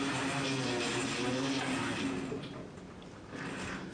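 A muffled voice with a haze of room noise, dying away about two and a half seconds in.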